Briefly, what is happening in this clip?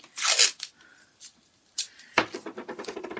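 Masking tape being pulled off the roll and torn into strips.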